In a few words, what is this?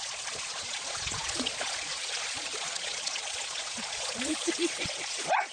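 fountain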